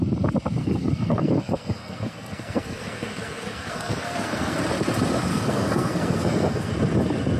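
Hi-rail truck running along railway track and passing close by: its engine and wheels on the rails build steadily in level over the last few seconds. Wind buffets the microphone, with gusty knocks in the first few seconds.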